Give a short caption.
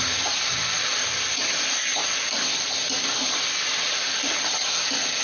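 Mutton pieces sizzling in mustard oil in a kadai while a spatula stirs them, with scattered scrapes and clinks of the spatula against the pan.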